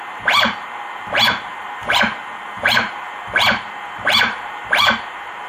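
57HSE2.2N hybrid stepper motor on an HBS57 driver making short rapid jog moves, unloaded. Each move is a quick whine that rises and falls in pitch as the motor accelerates hard and stops, eight times about three-quarters of a second apart. Near the end the whine rises and holds steady as a longer move at full speed begins.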